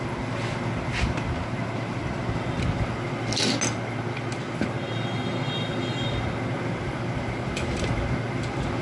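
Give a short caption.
Scattered clicks and light knocks of a screwdriver against the plastic and metal parts of a copier fuser unit as it is taken apart, over a steady low background hum.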